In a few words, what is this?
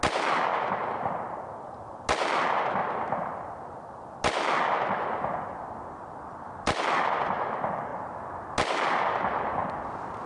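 pistol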